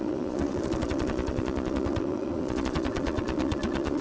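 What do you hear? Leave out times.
An angle grinder grinding steel.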